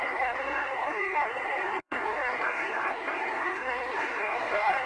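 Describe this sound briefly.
Galaxy CB radio receiving a crowded channel: garbled, unintelligible voices and warbling whistles over steady, thin-sounding static.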